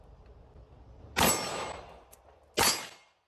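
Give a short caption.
Mauser C96 broomhandle pistol: metallic clicks and clacks as it is loaded from a stripper clip.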